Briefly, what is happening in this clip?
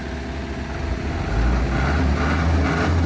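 Diesel dump truck engine running steadily.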